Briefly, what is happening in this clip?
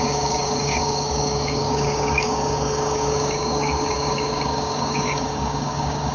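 Home-built pulse motor running: its spinning rotor and pulsed coils give a steady hum with a high whine that fades in and out, and a rapid buzzing chatter of ticks that comes and goes.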